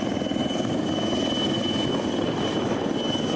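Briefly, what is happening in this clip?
Helicopter hovering low overhead, its rotor and turbine running steadily, with a constant high whine over the noise.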